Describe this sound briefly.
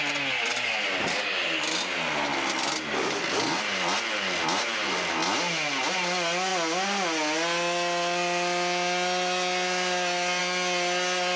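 A classic two-stroke scooter engine revved hard during a stationary burnout, its rear tyre spinning on the concrete.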